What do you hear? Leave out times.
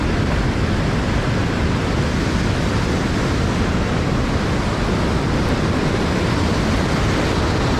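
Overlander Falls on the Fraser River: a large volume of whitewater pouring over the falls and churning through the rapids below, a steady, loud rush of water.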